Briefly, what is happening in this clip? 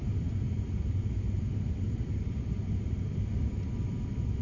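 Steady low drone of engines and airflow heard inside the cabin of a turboprop airliner descending on approach, with faint steady whining tones above the rumble.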